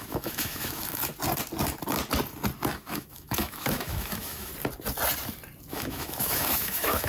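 A blade cutting through a taped cardboard box, with irregular scraping, tearing and crackling of cardboard and packing tape as a panel is cut free and lifted.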